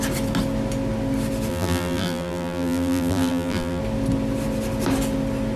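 Chinese cleaver slicing partly frozen beef into thin pieces on a wooden cutting board: faint, irregular taps as the blade meets the board, about six of them, over a low steady hum.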